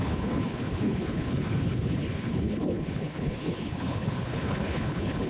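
Multirotor drone propellers and motors running steadily, a dense whirring hum with faint steady tones, mixed with wind buffeting the microphone.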